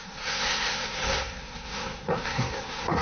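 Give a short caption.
Plastic packaging rustling and crinkling while parts are lifted out of a cardboard box, broken by several sharp knocks of items being handled and set down. The sound starts abruptly just after a moment of silence.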